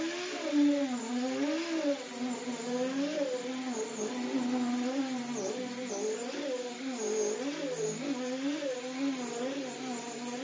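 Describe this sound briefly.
An electric power tool's motor running steadily, its pitch wavering up and down as the load on it changes.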